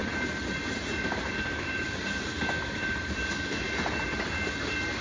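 Freight train of covered hopper cars rolling past a grade crossing: a steady low rumble with wheels clicking over a rail joint a little over once a second. Above it the crossing's warning bell rings continuously as a steady high tone.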